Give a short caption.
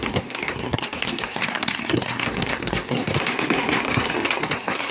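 A string of firecrackers going off in a rapid, continuous run of sharp bangs.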